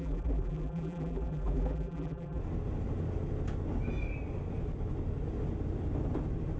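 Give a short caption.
Diesel railcar running along the line, heard from inside: a steady engine drone and the rumble of the wheels on the rails, with scattered clicks from the track.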